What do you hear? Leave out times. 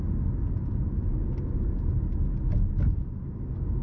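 BMW i8 coupe driving on the road, heard from inside the cabin: a steady low rumble of its small three-cylinder petrol engine and tyre noise while gently gaining speed.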